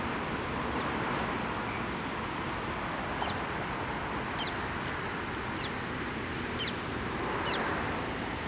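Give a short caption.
Mute swans, adults and grey-brown juveniles, feeding at close range.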